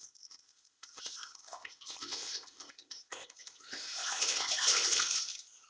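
Cooked chicken pieces and their curry liquid poured from a pot into a pan of thick gravy, splashing and sloshing for about two seconds near the end. A few knocks and clinks of the pot being handled come first.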